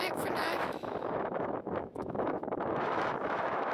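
Strong wind buffeting the camera's microphone, a loud, continuous rushing rumble that flutters in level.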